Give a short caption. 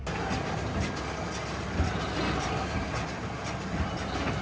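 Tractor and Massey Ferguson big square baler working while baling straw: steady engine and machinery noise with a low hum and a few irregular knocks.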